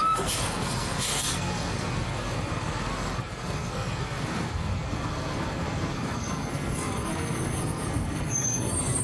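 Inside a NABI 40-SFW transit bus: a beeping tone cuts off just after the start, then two short hisses of compressed air from the bus's air system. After that comes the steady low rumble of its Cummins ISL9 diesel and road noise, growing a little toward the end.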